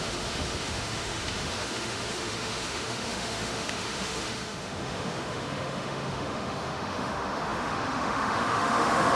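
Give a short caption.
Outdoor street ambience with traffic noise.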